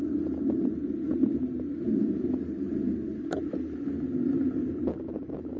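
Steady rumble of a bicycle rolling over town pavement, heard close through a bike-mounted camera, with light rattling clicks and one sharper click about three and a half seconds in.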